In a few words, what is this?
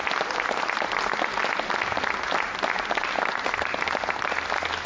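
applause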